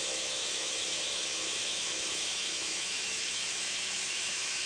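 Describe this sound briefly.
Bosch IDH182 18 V brushless impact driver driving a half-inch by 8-inch screw into stacked lumber, its hammer-and-anvil mechanism impacting steadily under load.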